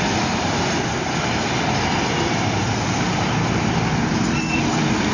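Steady road traffic with a Kenworth tractor-trailer fuel tanker's diesel engine running as the rig turns through the intersection.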